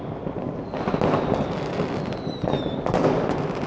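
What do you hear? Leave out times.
Fireworks going off.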